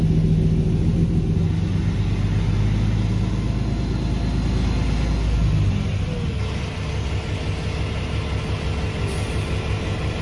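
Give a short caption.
Semi truck's diesel engine running from inside the cab, its note shifting a few times as it moves.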